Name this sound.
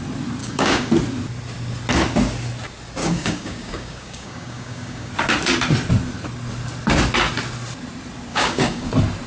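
cat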